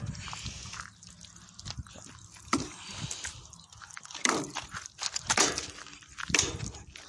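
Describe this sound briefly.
Knife stabbing into a plastic water jug: a series of short sharp knocks and scrapes.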